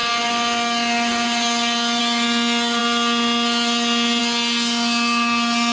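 Steady electric hum at one constant pitch, with a light hiss under it.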